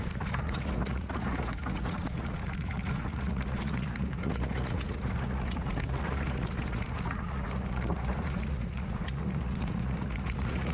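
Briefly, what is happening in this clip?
Ibis Ripmo v2 mountain bike on Maxxis Assegai tyres riding fast down a dirt trail: steady wind rush on the microphone over tyre roar, with constant small rattles from the bike on rough ground.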